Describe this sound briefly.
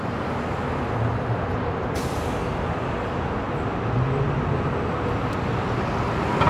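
City street traffic: a steady wash of passing vehicles, with engine notes rising and falling in pitch as they pull away and slow.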